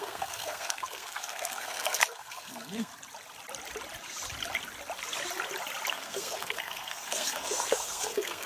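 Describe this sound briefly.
Shallow river water running and trickling, with scattered splashes as hands release a grayling back into the current.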